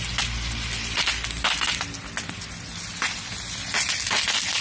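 Dry fallen leaves crackling and crunching in irregular sharp crackles, over a faint steady hiss.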